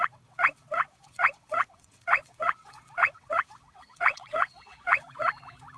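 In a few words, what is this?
guinea pig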